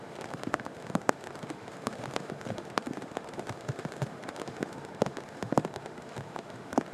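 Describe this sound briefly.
Heavy rain falling and pattering on surfaces close by.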